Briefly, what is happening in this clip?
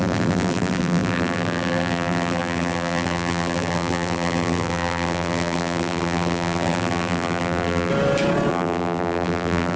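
Heavy diesel trucks driving past one after another, their engines' pitch rising and falling as each one goes by.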